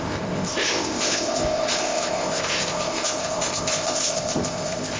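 A stainless-steel bakery rack on casters being wheeled along, with scattered clicks and rattles from its trays, over a steady mechanical hum of bakehouse equipment. A higher tone comes in about half a second in and holds for several seconds.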